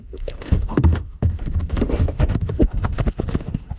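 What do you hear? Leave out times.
A large blue catfish thrashing in the angler's hands knocks the camera about against the kayak.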